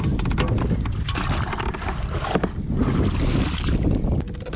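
Kayak paddle blade splashing through the water in strokes, with wind buffeting the microphone as a steady low rumble and a few sharp knocks.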